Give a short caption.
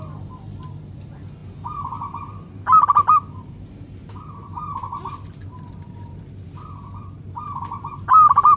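Zebra dove (perkutut) cooing.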